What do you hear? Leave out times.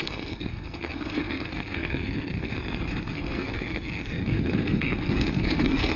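Mountain bike ridden over a rough, snowy trail: wind rushing over a handlebar-mounted camera's microphone, mixed with the rumble of the tyres and frame. It swells and eases as the speed changes.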